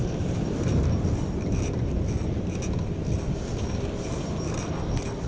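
Low, steady rumble of a pickup truck running just ahead while towing an open utility trailer, with scattered light metallic clinks and rattles.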